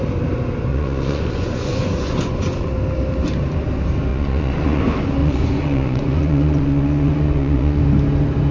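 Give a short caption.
Seibu 2000 series electric train running, heard from aboard: a steady rumble of wheels on rail with a few light clicks.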